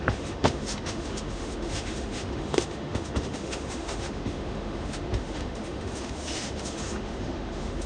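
Paper handling: book pages rustling and rubbing as they are pasted and pressed onto cardboard packaging, with a few short clicks and taps.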